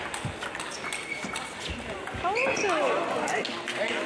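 Table tennis rally: a celluloid ball struck back and forth, a sharp click on bat or table roughly every half second. About two and a half seconds in, a loud shout with a rising and falling pitch ends the rally.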